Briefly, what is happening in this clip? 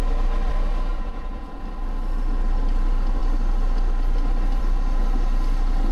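Electric commuter train running at speed, heard from inside the front car: steady rumble of wheels on rail with a steady motor hum.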